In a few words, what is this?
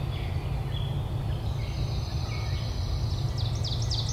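turkey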